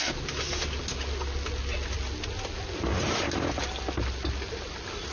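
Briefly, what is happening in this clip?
Rustling and clicking of a small plastic condiment packet and a drinking straw as they are handled and sucked on.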